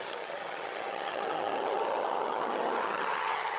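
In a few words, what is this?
vehicle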